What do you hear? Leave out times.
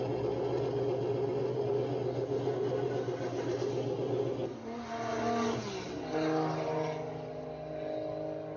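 Racing car engine running.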